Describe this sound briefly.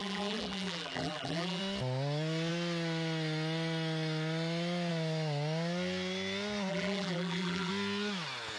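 Two-stroke chainsaw cutting through a large oak trunk at full throttle, making the back cut to fell the tree. The revs drop sharply and climb back up several times as the throttle is let off and squeezed again.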